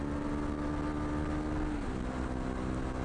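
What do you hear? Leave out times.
KTM 250 Duke's single-cylinder engine under acceleration, its note climbing slowly.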